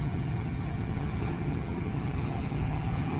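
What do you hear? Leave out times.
Massey Ferguson 260's three-cylinder diesel engine running steadily while it drives the hydraulics that tip a fully loaded trolley.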